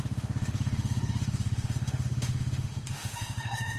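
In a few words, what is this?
motorcycle engine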